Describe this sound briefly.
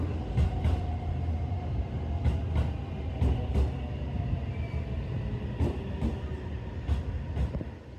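JR Central 313 series electric multiple unit pulling in alongside a station platform.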